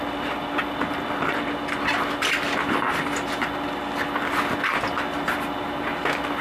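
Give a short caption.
Hands working a Maxxis Raze tyre's bead onto a bicycle rim, rubber rubbing and scraping on the rim with irregular sharp clicks and snaps, some from a plastic tyre lever. A faint steady hum runs underneath.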